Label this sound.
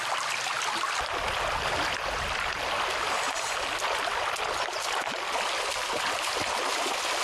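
stream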